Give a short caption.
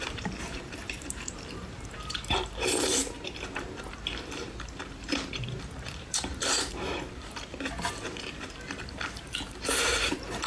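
A person slurping noodles out of broth: about six loud, short slurps spread through, with wet chewing and mouth smacks between them.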